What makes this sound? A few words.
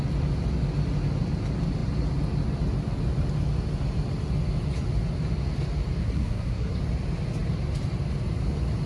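airplane cabin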